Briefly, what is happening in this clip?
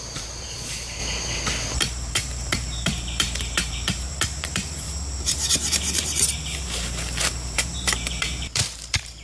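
Machete blade chopping into a green bamboo pole.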